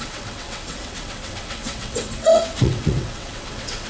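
Parson Russell terrier puppy giving one short, sharp yip about two and a half seconds in, followed by two or three shorter, lower sounds.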